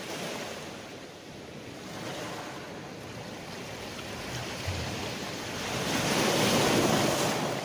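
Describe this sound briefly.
Small sea waves breaking and washing up over a pebble beach, the surf swelling and easing.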